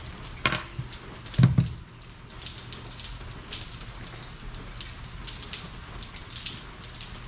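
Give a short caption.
Steady hiss of heavy rain falling, with scattered clicks, rustles and knocks of cables, a hose and a plastic compressor body being handled on a table.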